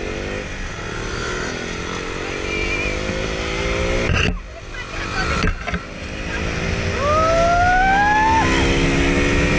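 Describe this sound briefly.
Motorcycle engine running under way with wind rushing over the microphone.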